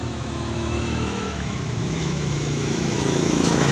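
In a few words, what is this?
motorcycle engine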